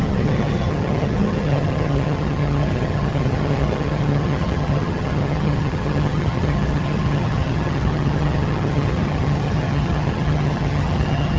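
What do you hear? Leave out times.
Inside an MTR C-Train electric multiple unit on the move: a steady rumble of wheels on rail, with faint short whines from the traction motors now and then.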